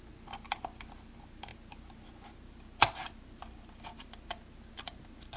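Small screwdriver tip scraping and clicking against the thin aluminium wall of a cut soda can, as the torn edge is pried and pushed into place. Scattered faint ticks, with one sharper click about two and a half seconds in.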